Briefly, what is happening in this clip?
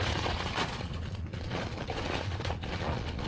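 Plastic instant-noodle packet being handled and pulled open, crinkling with irregular sharp crackles.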